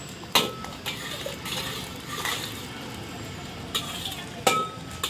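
Metal spatula clanking and scraping against a large iron karahi while eggs fry in it, over a steady sizzle. Several sharp clanks, the loudest about half a second in, some of them ringing briefly.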